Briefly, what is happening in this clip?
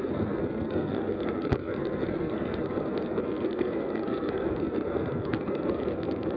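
Steady rush of wind on the camera microphone together with road-bike tyres rolling on asphalt at about 40 km/h. A few short knocks break through.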